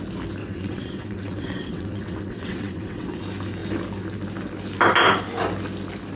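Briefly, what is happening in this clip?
Grated jaggery being scraped off a plate into a kadai of simmering pickle: a faint steady low hum.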